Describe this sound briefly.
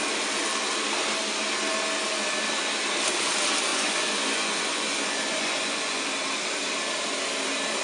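Xiaomi Mi Robot Vacuum Cleaner running, its suction fan and brushes whirring steadily as it sweeps up scattered grains on a laminate floor.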